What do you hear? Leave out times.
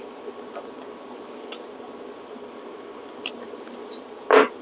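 Small rolls of labels being handled at a work table: soft rustles and light clicks.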